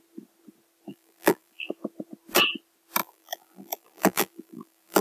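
Computer mouse and keyboard clicks, a dozen or so sharp irregular clicks, some in quick pairs, over a faint steady hum.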